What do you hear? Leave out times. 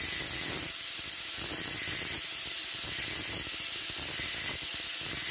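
Angle grinder with an abrasive cut-off disc running and cutting through steel threaded rod: a loud, steady grinding with a high motor whine.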